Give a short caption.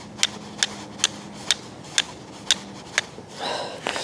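Flint rock struck repeatedly against a high-carbon steel Mora knife blade.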